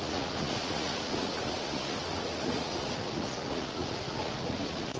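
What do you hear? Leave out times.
Paddle steamer under way, its paddle wheels churning and splashing through the water in a steady, dense rumble.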